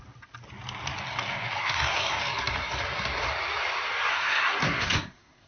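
HO-scale model train rolling along the track, a rushing wheel-and-motor noise with a low rumble that builds up, then stops abruptly with a few clicks about four and a half seconds in.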